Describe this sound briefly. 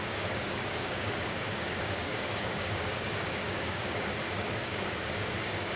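Fisher & Paykel AquaSmart top-loading washing machine spinning its drum: a steady rushing noise, like pouring water, with a low hum underneath.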